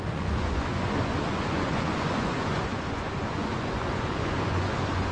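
Sea waves washing against the concrete tetrapods of a breakwater, a steady rushing noise, with wind rumbling on the microphone.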